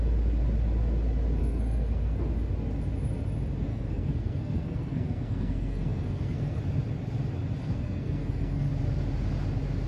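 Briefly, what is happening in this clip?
Loaded ballast wagons of a freight train rolling past, a steady low rumble of wheels on rail.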